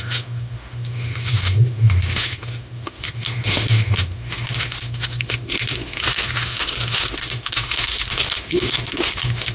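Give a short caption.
Crinkling and rustling of plastic packaging as a small zip-top packet of metal bottle-cap sequins is opened and the sequins are handled in a clear plastic sleeve. The sound is a continuous run of small crackles and clicks.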